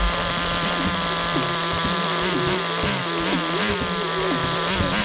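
The SH .18 (3.0 cc) nitro engine of an HSP Monster 1/10 RC truck idling steadily with a buzzing note.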